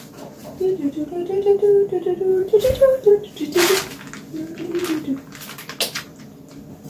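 A person's voice away from the microphone, wordless and distant, rising and falling for a few seconds. Several sharp clicks and knocks come in the middle, along with one short hiss.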